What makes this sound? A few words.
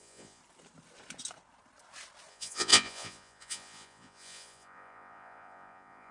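footsteps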